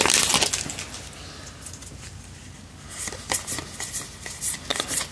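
Flesh and Blood trading cards being handled and flicked one past another in the hands. A few soft clicks and rustles come at first, then it is quiet, then faint card flicks come again in the last couple of seconds.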